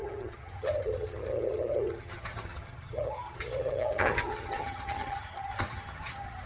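Caged zebra doves (perkutut) cooing: two rolling coo phrases that rise and fall over about a second each, followed by a series of shorter held coo notes. A few sharp clicks are heard along with it.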